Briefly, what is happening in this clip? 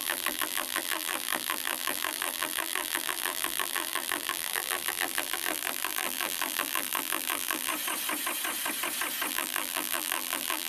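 Massey Ferguson 1010's diesel engine being turned over by its starter motor.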